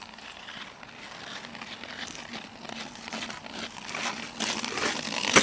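Ice skate blades scraping and cutting across rough pond ice, getting louder as the skater nears, with a sharp click near the end.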